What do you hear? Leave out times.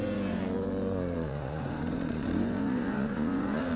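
Two-stroke KTM 250 EXC TPI enduro bike engine running loud under throttle, revving up and dropping back several times as it rides the trail.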